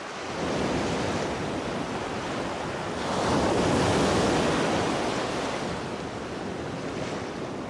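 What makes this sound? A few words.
ocean waves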